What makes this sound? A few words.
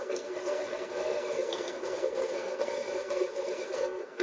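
tap water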